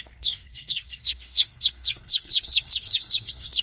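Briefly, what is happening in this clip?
Bar-winged prinia (ciblek) singing in a cage: rapid strings of sharp, high chirps.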